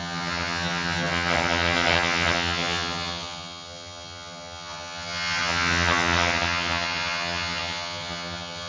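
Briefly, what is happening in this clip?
Sea waves washing ashore.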